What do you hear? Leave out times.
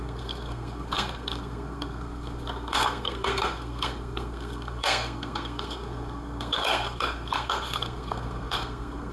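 Handling noise from curved plastic armor pieces: scattered clicks, taps and knocks against a table top.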